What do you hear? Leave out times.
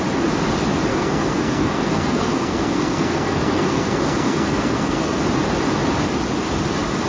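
Steady, loud rumble of a fire hose stream spraying water onto a burning Chevy Avalanche pickup, over the fire engine's pump running steadily.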